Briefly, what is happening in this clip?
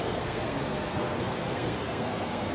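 Steady rush of a fast mountain stream, an even noise that does not change.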